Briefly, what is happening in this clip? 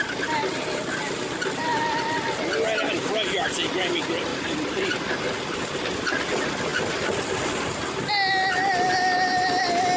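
Go-kart's small petrol engine running steadily as the kart drives along, with road noise from rough ground.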